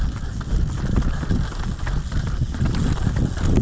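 Mountain bike riding fast down a rough dirt singletrack: a steady low rumble from the tyres and rushing air, with a constant scatter of small clicks and rattles from the bike bouncing over dirt, stones and roots.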